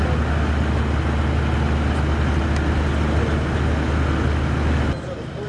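A steady low rumble with a hiss over it. It stops abruptly about four and a half seconds in and gives way to a quieter outdoor background.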